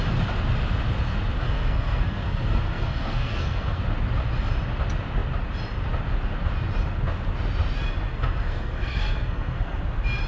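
Steady low rumble of a train running on the rails out of view, with several short, high squeals from about three and a half seconds in.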